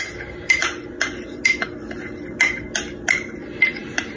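A metal spoon clinking and tapping against a small glass bowl as cornflour is knocked out into a bowl of melted ghee: about nine sharp, ringing clinks at an uneven pace.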